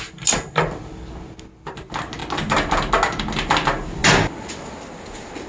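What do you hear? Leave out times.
A string of clicks, knocks and rustles as a hotel room door's lever handle and latch are worked and a person walks and handles things.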